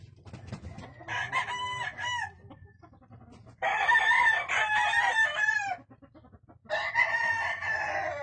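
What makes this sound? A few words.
rooster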